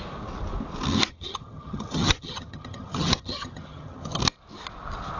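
A knife slicing through a raw turnip and hitting the cutting board, four cuts about a second apart, each a short building crunch that stops sharply.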